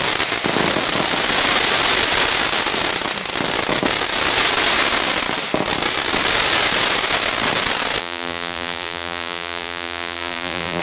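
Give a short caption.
Titelverteidiger firework battery (EK04244) firing a continuous stream of comets with glittering, crackling tails: a dense, steady hissing crackle with three brief lulls.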